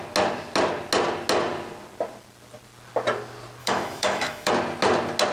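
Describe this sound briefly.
Ball-peen hammer striking a flat steel chisel driven into the seam of a car door's panels, metal ringing on each blow, to split the panels apart where rust hides the spot welds.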